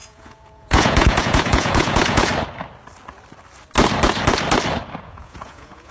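Rifle fired in rapid strings: about nine shots in quick succession starting a second in, then after a short pause a second string of about five shots.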